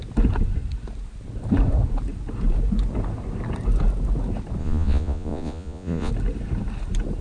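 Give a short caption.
Wind buffeting the microphone: a loud, uneven low rumble that swells and drops in gusts.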